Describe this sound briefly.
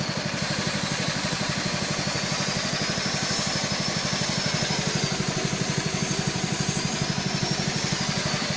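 Single-cylinder horizontal diesel engine running steadily at idle, with a thin high whine that wavers up and down in pitch over it.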